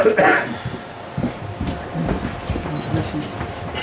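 Brief loud vocal sound right at the start, then faint murmured voices in a large room.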